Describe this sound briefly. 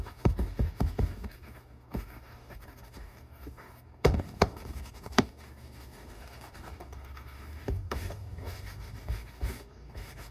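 Shoe brush scrubbing over a leather work boot in quick back-and-forth strokes, coming in bursts with short pauses between, as mink oil is worked into the leather.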